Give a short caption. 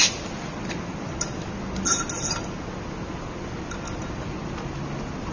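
Glass laboratory beakers and a pH electrode clinking lightly as they are handled.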